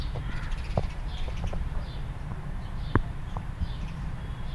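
Birds calling in short, scattered calls over a low steady rumble, with a few sharp ticks.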